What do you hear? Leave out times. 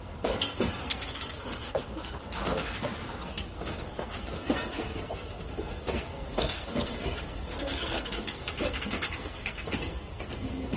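Pakistan Railways passenger coaches rolling slowly past at track level while shunting: steel wheels knock irregularly over the rail joints above a steady low rumble from the bogies.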